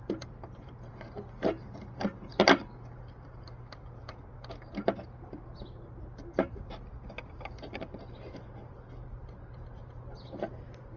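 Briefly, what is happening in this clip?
Scattered clicks and taps of screws and a mounting bracket being handled against a wooden post.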